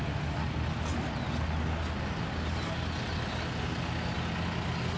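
An engine idling steadily with a low, even drone.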